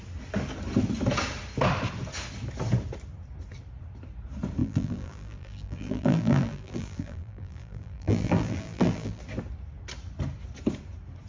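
Empty cardboard boxes being dropped and stacked into a vertical baler's chamber by hand: irregular thumps and scuffs of cardboard, the sharpest knock about one and a half seconds in.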